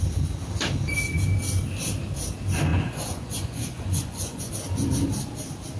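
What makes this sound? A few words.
pencil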